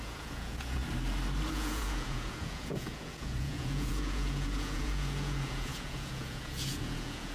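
Scion tC's 2.5-litre four-cylinder engine running at low speed as the car creeps backward in reverse, heard from inside the cabin as a steady low hum that rises and falls slightly, with a single short click about two and a half seconds in.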